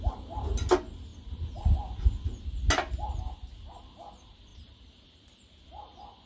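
A dog barking in the distance, short barks in pairs every second or two, over a heavy low rumble of wind on the microphone that eases off about halfway through. Two sharp snaps stand out, one a little over half a second in and another a couple of seconds later.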